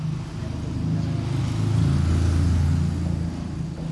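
A motor vehicle's engine running steadily, growing louder about halfway through and easing off again near the end.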